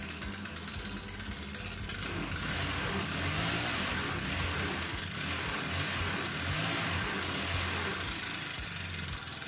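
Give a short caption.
Stihl BR 600 backpack leaf blower's 4-MIX engine running with the blower's rush of air.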